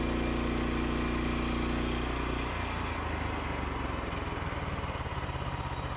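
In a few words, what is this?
sawmill engine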